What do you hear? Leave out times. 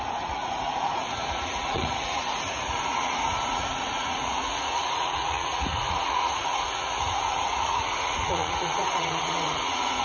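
Handheld hair dryer blowing steadily while drying a wet dog's coat.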